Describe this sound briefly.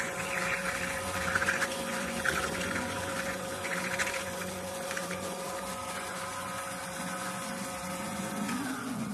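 Small metal lathe running with a steady motor hum while a twist drill bores into the spinning aluminium blank.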